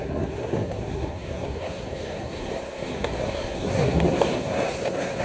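A runner's footsteps on gravel, picked up by a helmet-mounted camera, growing a little louder about four seconds in.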